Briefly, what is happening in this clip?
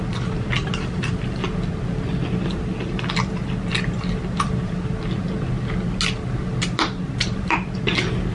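Close-miked chewing of a sauced chicken wing: irregular wet clicks and smacks of the mouth.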